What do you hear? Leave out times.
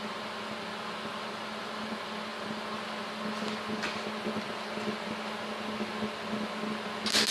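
A steady low hum.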